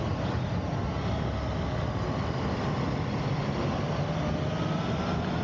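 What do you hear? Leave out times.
Yamaha MT-10 motorcycle's inline-four engine running at road speed with wind noise, its pitch rising and falling as the throttle and gears change through the bends.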